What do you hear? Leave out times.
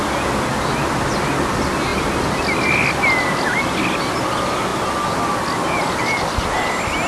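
Many distant birds calling: short chirps and whistles scattered throughout, faint, over a steady background hiss.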